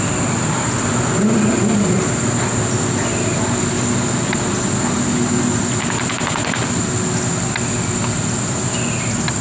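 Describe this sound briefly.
Steady high-pitched chorus of insects in the grass, like crickets, running without a break.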